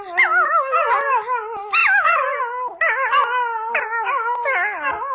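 Puppy howling in long, wavering notes, in two stretches with a short break about three seconds in.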